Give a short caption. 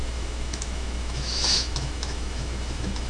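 Computer mouse clicks, a few scattered single and double clicks, over a steady low hum on the microphone.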